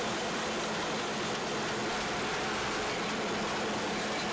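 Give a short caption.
Loud, steady roar of wind and road noise with a low engine hum from a moving 1967 VW split-screen van's air-cooled flat-four, picked up through an open side window while the van drives at speed.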